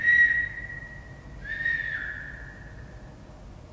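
Two long, steady, high whistle tones: the first loud and held about a second and a half, the second softer, dropping slightly in pitch partway through before fading.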